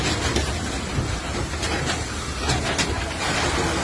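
Large structure fire burning, a loud steady rumbling roar with scattered sharp crackles and pops from the burning houses.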